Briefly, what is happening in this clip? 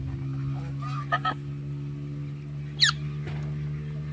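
Short, harsh parrot calls.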